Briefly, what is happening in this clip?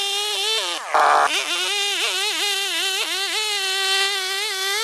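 Resanta petrol chainsaw running at high revs while cutting through birch logs, its buzzing pitch rising and falling, heard in several short cut-together takes.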